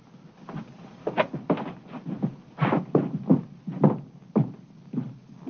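Footsteps of several people walking away across a hard floor, a dozen or so irregular soft thuds, over a steady low hum.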